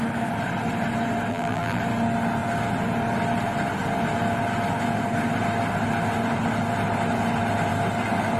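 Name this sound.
forage harvester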